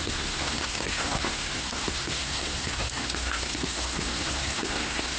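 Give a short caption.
Steady rain.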